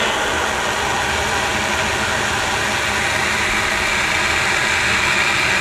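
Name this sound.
hose water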